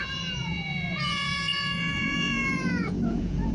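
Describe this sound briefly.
Cats, among them a black-and-white kitten, meowing over and over.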